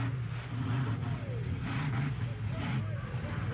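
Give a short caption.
Monster truck engines running and revving.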